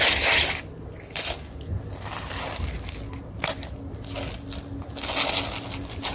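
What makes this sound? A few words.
handling noise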